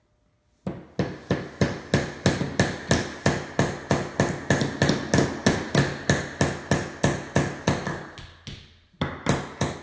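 Small claw hammer tapping a nail into a wooden wheel in quick, even strokes, about four a second, with a light metallic ring under the taps. The tapping starts about half a second in, pauses briefly near the end, then resumes for a few more taps.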